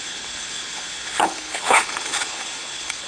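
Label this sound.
espresso machine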